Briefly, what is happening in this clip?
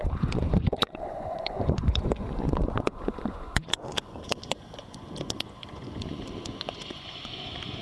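Camera microphone underwater in shallow sea: loud, muffled rumbling with a steady drone and many sharp clicks and knocks as the camera is carried through the water.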